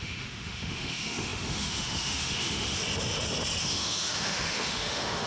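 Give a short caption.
Steam locomotive A 428 and its train running at a steady rumble.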